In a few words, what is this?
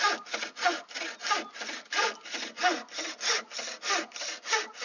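hand saw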